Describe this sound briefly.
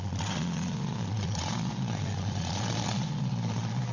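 LS V8 engine of a rock-crawling buggy revving up and down under load on a steep climb.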